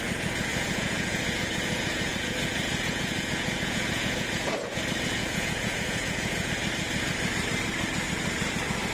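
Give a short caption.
Portable sawmill's engine idling steadily with an even, fast chug.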